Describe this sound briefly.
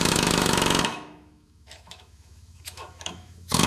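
Pneumatic air hammer with a pointed tip hammering on a worn spindle bushing inside the cast front spindle tube of a 1970 Minneapolis Moline U302, run in stop-start bursts to get under the bushing's edge and peel it out.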